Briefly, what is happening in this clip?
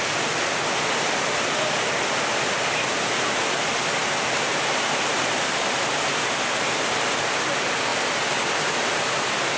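Whitewater rapids rushing and churning in a steady, loud roar of water pouring over rocks and drops.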